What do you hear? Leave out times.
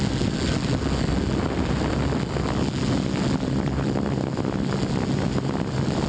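Tarot 690S hexacopter's six electric motors and propellers droning steadily, recorded from the camera on the airframe, with wind buffeting the microphone.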